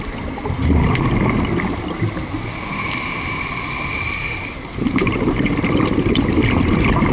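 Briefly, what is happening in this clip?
Scuba diver breathing through a demand regulator underwater: a hissing inhale with a faint whistle.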